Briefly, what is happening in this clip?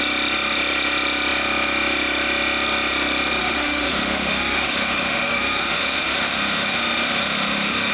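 Parkside PGI 1200 B2 inverter generator's small four-stroke petrol engine running steadily.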